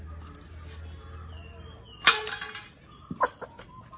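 A single sharp metallic clang with a short ringing tail about two seconds in, from a stainless steel plate being knocked to shake out chicken feed, followed by a few lighter knocks; hens clucking faintly while they feed.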